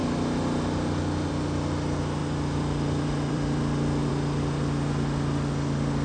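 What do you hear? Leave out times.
The VMS 427R crate V8 of a Backdraft RT3 roadster, running at a steady cruise on the road.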